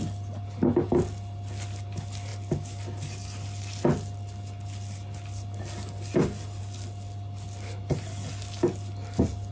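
Silicone spatula working stiff butter-and-flour dough in a glass bowl: soft scraping and squishing, with a few irregular sharp knocks of the spatula against the glass, the loudest about three and a half and six seconds in. A steady low hum runs underneath.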